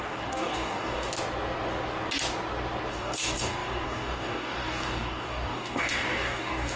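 Cooked crab shell being cracked and picked apart by hand: a handful of short, sharp cracks and clicks with quiet gaps between them, the loudest about two and a half and three and a half seconds in.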